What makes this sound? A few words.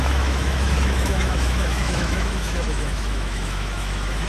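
car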